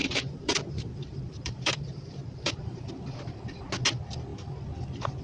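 About a dozen sharp, irregular clicks and light knocks from objects being handled on the concrete weight plate, the loudest about four seconds in.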